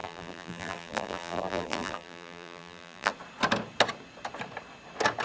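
Jackpot mechanism of a Sanyo Comet IIL pachinko machine being worked by hand: light clicking and rattling of the metal arm and lever linkage, then several sharp clacks, three about a second apart and a quick cluster near the end, as the newly modified arm is tested.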